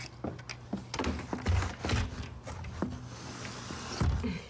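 Window blinds and a sliding window frame being handled: plastic slats rattling and several sharp knocks, the loudest near the end.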